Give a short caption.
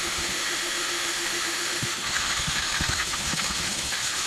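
Vacuum cleaner running steadily on a car's floor carpet: a constant motor hum with air rushing through the hose and nozzle, rising and falling slightly as the nozzle moves over the carpet.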